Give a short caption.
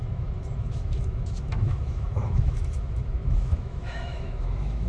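Car cabin noise while driving slowly: a steady low engine and road rumble.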